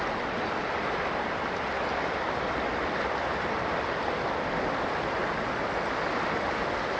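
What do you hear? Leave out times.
Steady rushing of flowing river water from the Ishikari River, an even, unbroken wash of sound.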